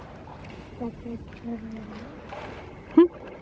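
Water sloshing and splashing in a zoo polar bear pool as cubs swim and play, under low background voices. A short, loud rising squeal comes about three seconds in.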